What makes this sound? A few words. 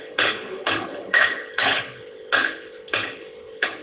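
spoon on pan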